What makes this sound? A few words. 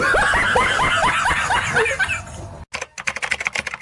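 laughter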